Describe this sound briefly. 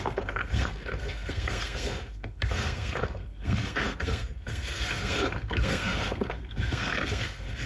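A spoon stirring and turning a moist bulgur salad in a large bowl.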